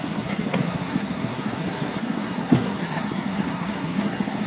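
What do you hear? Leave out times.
Engine idling steadily.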